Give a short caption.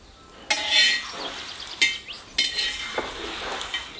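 Scattered light metallic clinks and taps of a long metal skewer against a domed iron saj griddle as thin lavash breads are turned and lifted off.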